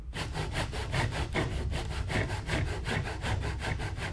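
Large handsaw ripping down through a cypress tenon cheek toward the shoulder, in quick, even rasping strokes, about five a second, that start again after a brief pause.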